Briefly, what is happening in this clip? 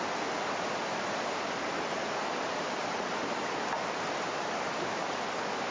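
Loud, steady rushing of whitewater rapids: churning water over rocks, unbroken throughout.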